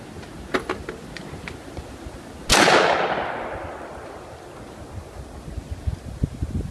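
A single 5.56 mm rifle shot from an LWRC M6A2 piston AR with its adjustable gas block on the third setting, about two and a half seconds in, echoing away over a second or so. A few light clicks of handling come before it. No follow-up shot: the rifle fails to cycle, which the shooters take for a gas issue.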